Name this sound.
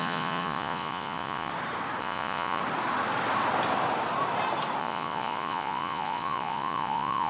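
siren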